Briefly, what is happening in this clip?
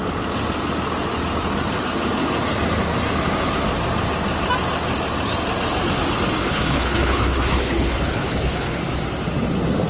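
Diesel-electric hybrid city buses (New Flyer Xcelsior) running past in street traffic.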